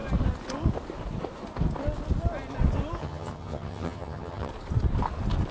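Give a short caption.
Horse hooves walking downhill on a dirt trail, heard as irregular low thuds, with other riders' voices in the background.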